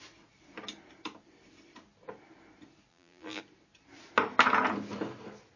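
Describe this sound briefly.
Scattered small clicks and knocks of a screwdriver and a plywood jig being handled on a plunge router's base.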